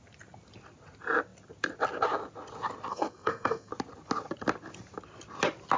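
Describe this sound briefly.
Sticky glittery purple slime being stretched and pulled between the fingers, giving irregular clicks, crackles and small squelchy pops with short quiet gaps.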